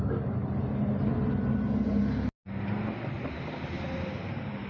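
Engine of an Iveco articulated city bus pulling past close by, a steady low hum that swells. About two and a half seconds in it cuts off abruptly to the broad noise of street traffic at a junction.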